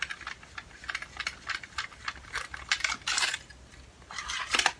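Small telescopic fishing rod being pulled out section by section: a run of light clicks and rattles with a few short scraping slides as the sections extend.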